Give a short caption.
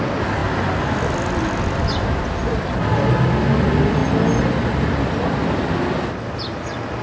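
Road traffic ambience: a steady wash of traffic noise, with vehicles passing and a few short high chirps over it.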